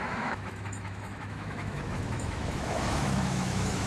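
Road traffic on a wet street: cars and a pickup truck driving past, with engine hum and tyre noise on the wet pavement growing louder and peaking about three seconds in.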